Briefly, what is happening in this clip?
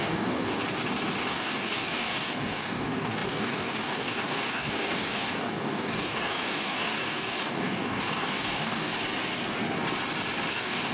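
Several classic 500cc racing motorcycles, smoky two-stroke engines among them, revving hard together on a start line. Throttles are blipped up and down.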